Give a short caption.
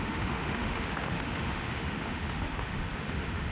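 Rain falling on an umbrella overhead: a steady hiss with many sharp ticks of single drops striking the canopy.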